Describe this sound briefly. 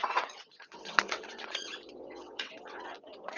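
Corded electric drill worked against a wooden frame, its motor whine rising and falling in short runs, with sharp clicks and knocks from the tool and wood.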